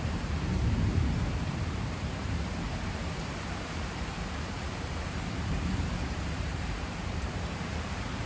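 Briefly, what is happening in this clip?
Heavy rain pouring steadily onto trees and a corrugated metal roof.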